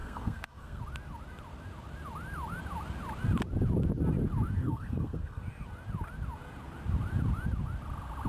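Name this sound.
siren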